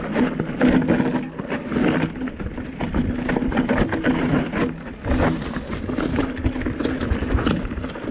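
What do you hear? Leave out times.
Electric mountain bike riding fast down a rough dirt trail: tyres rumbling and crunching over dirt and stones, and the frame, chain and suspension rattling and knocking over bumps, over a steady hum from the pedal-assist motor.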